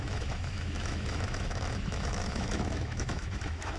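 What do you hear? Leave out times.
Wind buffeting the microphone during a mountain bike ride, over the steady noise of knobby tyres rolling on a dirt trail and the bike rattling over bumps.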